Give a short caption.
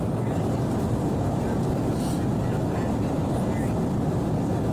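Steady cabin roar of an Embraer 190 airliner in flight, the noise of its twin GE CF34 turbofans and the airflow past the fuselage.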